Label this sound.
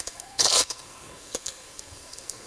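chickens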